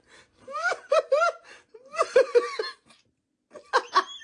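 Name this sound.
laughter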